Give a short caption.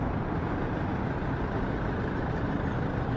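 City street traffic: cars and buses running and passing.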